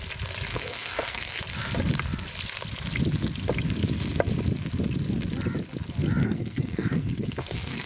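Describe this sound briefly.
Chopped vegetables frying and sizzling in oil in an aluminium pot over a wood fire, stirred with a wooden spoon.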